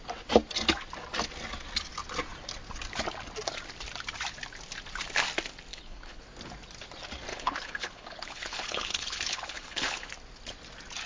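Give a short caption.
Gloved hands and a small plastic scoop working through muddy water in a flooded privy pit: irregular sloshing, squelching and trickling, with scattered sharp clicks and knocks.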